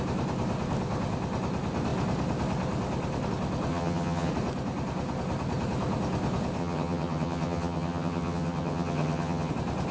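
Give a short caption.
Boat engine running steadily while the boat cruises, heard from on board: a loud, even drone.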